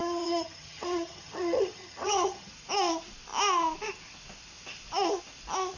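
Three-month-old baby cooing and babbling: a string of about nine short voiced coos, each rising and falling in pitch, with brief pauses between them.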